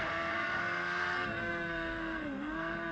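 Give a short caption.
Race motorcycle's engine heard onboard at speed. Its pitch sinks slowly, climbs again, and drops sharply for a moment a few times as gears change. Wind rushes past the bike in stretches.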